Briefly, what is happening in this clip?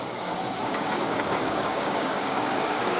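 Postwar Lionel model trains, a steam turbine locomotive among them, running steadily around the track: a continuous whir of electric motors and gears with the wheels rumbling along the metal rails.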